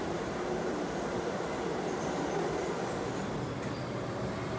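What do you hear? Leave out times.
NYC Subway 1 train (R62A cars) running through a tunnel, heard from inside the car: a loud, steady rumble of wheels on rail.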